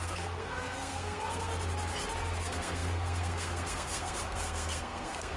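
Graphite pencil scratching across drawing paper in a quick run of short sketching strokes.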